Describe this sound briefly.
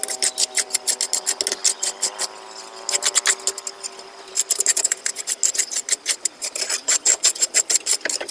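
Trowel scraping and patting wet cement mortar in quick repeated strokes while a concrete sink counter is being smoothed.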